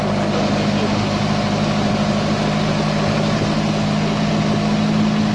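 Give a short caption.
Inboard engine of a motorized outrigger boat (bangka) running steadily at cruising speed, a constant drone with no change in pitch.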